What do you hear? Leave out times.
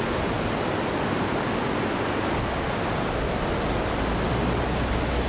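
Waterfall: a loud, steady rush of falling water.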